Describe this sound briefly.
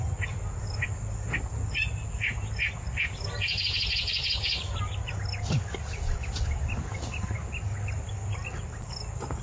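Steady high-pitched drone of insects such as crickets.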